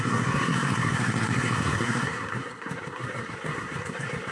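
Honda Shadow's V-twin engine idling fast and steady on choke; a little over two seconds in, the idle drops, going quieter and more uneven as the choke is taken off.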